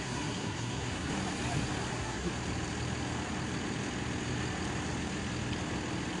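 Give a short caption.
Diesel engine of a Ferrari reach stacker running steadily with its load held on the boom.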